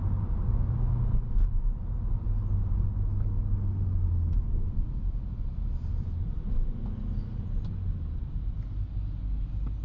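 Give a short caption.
Mercedes C63 AMG's V8 engine, heard from inside the cabin, running at low revs in slow traffic with a steady low rumble.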